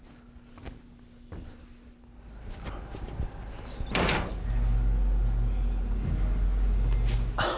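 Footsteps and knocks on the metal cab steps and floor of a steam locomotive, with one sharp clunk about halfway through. A low rumble takes over for the last few seconds.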